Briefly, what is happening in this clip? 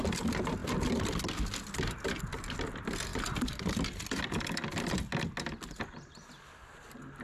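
Knocks, clicks and rattles on a plastic kayak's hull and fishing gear as a caught smallmouth bass is handled and unhooked in the footwell.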